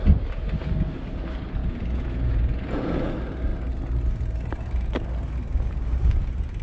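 Mountain bike rolling along a dirt trail, recorded on a bike-mounted action camera: a steady low rumble from the tyres with scattered clicks and rattles.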